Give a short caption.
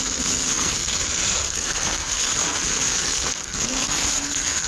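Red cellophane crinkling and crackling as hands gather and twist it around a wrapped fruit basket.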